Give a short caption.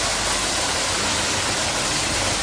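Several thin streams of water falling from a planted rock wall into a pool: a steady, even rush of splashing water.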